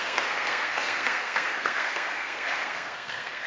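Audience applauding, the clapping fading away near the end.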